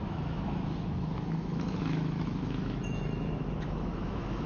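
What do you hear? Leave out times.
Steady road traffic noise heard while travelling along a busy road: vehicle engine and tyre noise running continuously.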